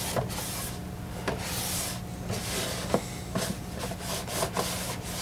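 Cloth rubbing and wiping over the chassis of a Technics SD-QD3 turntable with its platter off: uneven strokes with a few small knocks, over a faint steady hum.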